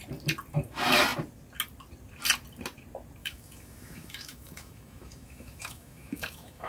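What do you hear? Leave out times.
Close-up chewing of soft smoked salmon slices: an irregular run of short, wet mouth clicks, with a few louder bursts.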